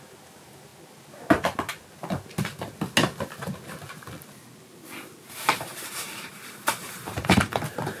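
Kittens scampering and pouncing on tatami mats: an irregular run of soft thumps and pattering taps that starts about a second in.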